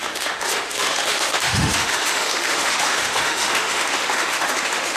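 Audience applauding steadily, a dense patter of many hands that tails off just after the end. There is a brief low sound about two seconds in.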